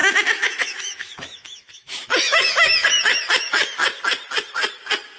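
High-pitched giggling laughter in two bouts: a quick run of pulses, a short break about one and a half seconds in, then a longer run whose pulses slow and fade away.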